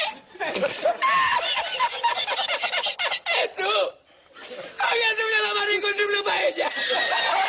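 A man laughing hard: choppy bursts of laughter, a short break about four seconds in, then a long, high-pitched held laugh lasting about two seconds.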